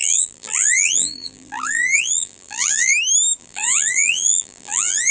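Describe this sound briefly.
A scabies-infected guinea pig squealing in distress as it is held and turned over.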